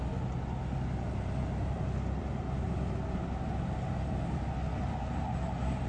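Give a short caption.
Engine of a tracked rice combine harvester running steadily as the machine crawls through deep paddy mud.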